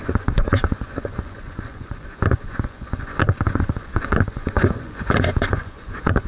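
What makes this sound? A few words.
footsteps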